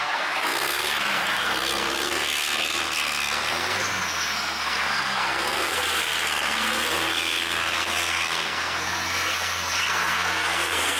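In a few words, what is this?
truck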